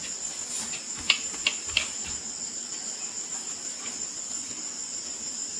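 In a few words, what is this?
doll handling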